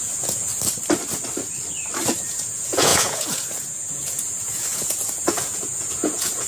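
Pole-mounted harvesting sickle (egrek) striking and dragging against an oil palm's frond bases: a few short, sharp scraping knocks, the loudest about two and a half seconds in. A steady high insect drone runs underneath.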